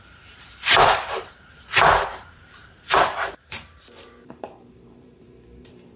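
Kitchen knife slicing through a bunch of garlic chives onto a wooden cutting board: three crunchy cuts about a second apart, followed by a few faint clicks.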